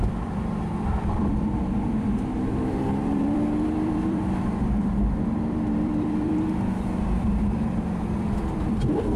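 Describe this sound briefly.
Lamborghini Aventador's V12 engine heard from inside the cabin, its revs repeatedly rising and falling as the car moves through traffic.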